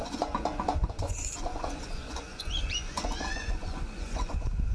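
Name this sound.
birds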